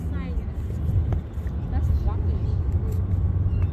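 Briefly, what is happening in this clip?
Open-air ambience: a continuous low rumble with faint voices of people talking.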